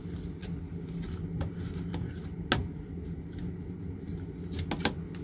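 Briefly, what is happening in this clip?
Handling noises: a few light clicks and knocks.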